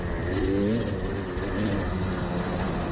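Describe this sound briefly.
Yamaha dirt bike engine being ridden hard along a trail, its pitch repeatedly rising and falling as the throttle opens and closes through the corners.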